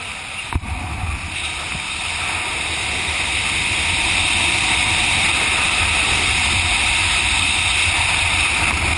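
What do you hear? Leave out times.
Wind rushing over a head-mounted camera's microphone during a parachute descent under an open canopy: a loud, steady rush with a deep rumble.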